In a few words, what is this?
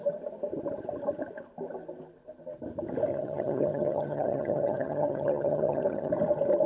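scuba bubbles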